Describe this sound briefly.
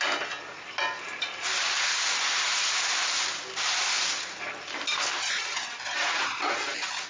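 Puffed paddy (khoi) rustling as it is tossed and stirred with two steel spoons in a metal kadai, with now and then a knock or scrape of a spoon against the pan. The khoi is being mixed into cooled date palm jaggery syrup.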